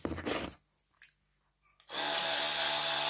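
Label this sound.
electric toothbrush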